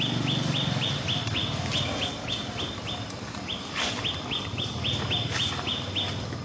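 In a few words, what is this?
bird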